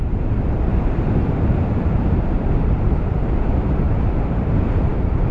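Steady rush of wind over the camera microphone of a moving motorcycle, with low road and engine rumble underneath.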